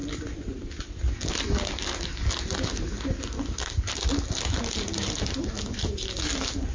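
A Pomeranian puppy lapping and nosing at a clear plastic water tub, with many irregular small clicks, crinkles and rustles.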